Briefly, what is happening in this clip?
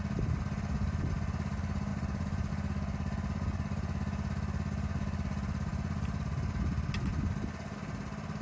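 Gas engine of a Woodland Mills HM126 portable bandsaw sawmill running steadily.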